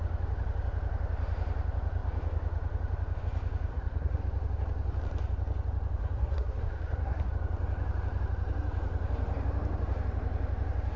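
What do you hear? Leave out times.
Suzuki Gladius 650's V-twin engine running at low speed, a steady low throb.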